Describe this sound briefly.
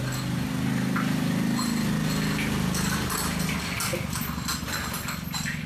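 A wet ginger cat being bathed and held, rumbling low and continuously in its throat, with scattered splashes of water and the rub of hands on its wet fur.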